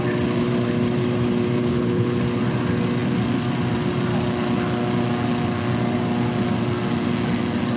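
Petrol-engined inflator fan running steadily during hot-air balloon inflation, a small-engine hum over a broad rushing of air. The engine's hum fades near the end while the rushing carries on.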